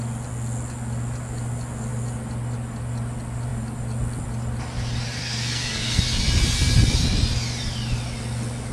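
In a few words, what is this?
vehicle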